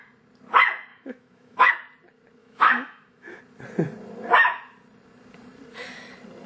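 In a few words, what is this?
dog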